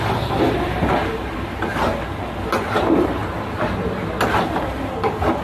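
Metal spatula stirring a thick chicken and potato curry in a metal kadhai, scraping and knocking against the pan's side with a few sharp clinks scattered through.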